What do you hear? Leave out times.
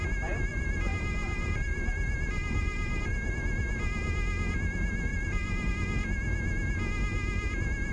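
German police two-tone siren (Martinshorn) sounding continuously.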